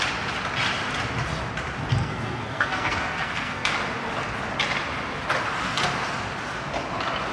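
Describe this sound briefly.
Ice hockey play in a rink: skates scraping the ice.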